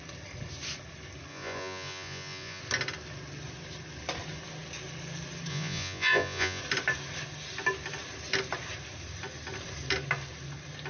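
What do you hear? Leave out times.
A spoon stirring boiled chickpeas into masala that is frying in a metal pot.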